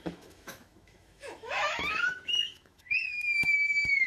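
A baby squealing: a short squeal that glides up and down around the middle, then one long, steady high-pitched squeal near the end that drops in pitch as it stops.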